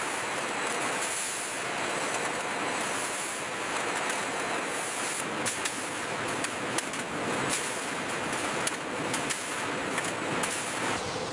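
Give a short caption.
Production-line machinery running with a steady mechanical din.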